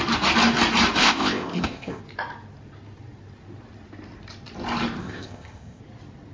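A small die-cast Hot Wheels toy car rolled across a wooden tabletop, its wheels rumbling on the wood. There is a longer run of rolling, a click, then a second, shorter run.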